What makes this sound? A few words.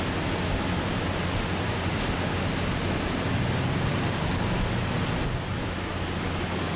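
background noise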